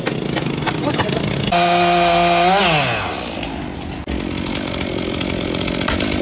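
Gas chainsaw revved to full speed for about a second, then dropping back to a steady idle. Near the end there is one sharp knock.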